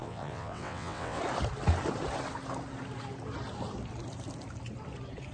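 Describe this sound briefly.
Pool water sloshing and splashing as an African elephant moves and swings its trunk through it.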